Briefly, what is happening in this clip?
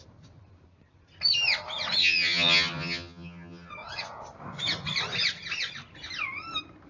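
Rose-ringed (Indian ringneck) parakeets calling in the nest box during formula feeding.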